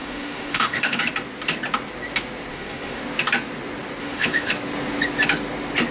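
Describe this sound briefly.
Rapid light clicks in uneven clusters, several runs of them, over a faint steady hum.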